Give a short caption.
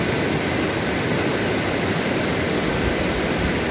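Steady rush of a fast-flowing mountain stream, an even hiss that does not change.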